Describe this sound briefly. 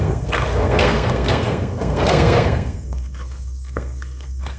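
Hands rubbing and kneading a wet spice marinade into a whole ray in a plastic basin.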